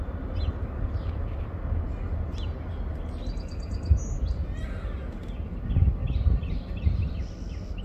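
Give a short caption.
Birds chirping and calling in short repeated phrases over a steady low rumble.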